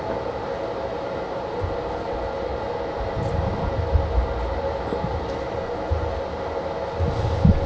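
Steady room hum, with a few faint taps from a computer keyboard.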